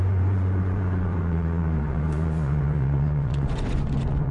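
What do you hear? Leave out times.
Heavy bus diesel engine pulling steadily at highway speed in a freshly upshifted gear, heard from inside the cabin.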